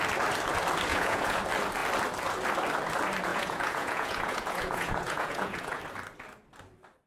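Audience applauding, dense clapping that fades out about six and a half seconds in and then cuts to silence.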